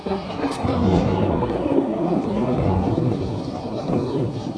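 Thunder over heavy rain: a loud, low rumble that builds sharply within the first second, then rolls on and slowly fades.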